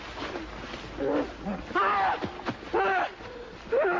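A wounded man crying out in pain: soft moans at first, then two loud wailing cries about a second apart in the second half.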